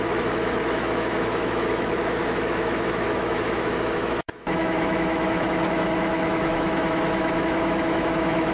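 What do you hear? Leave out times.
Yanmar AW82GV rice combine harvester's diesel engine running steadily while its unloading auger discharges rice grain.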